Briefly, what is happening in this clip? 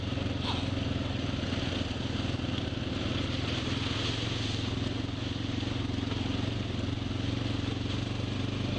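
Single-cylinder ATV engine running while riding a trail.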